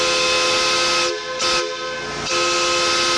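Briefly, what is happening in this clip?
Live-steam model steam locomotive's chime whistle blowing three long blasts, each a chord of several steady tones.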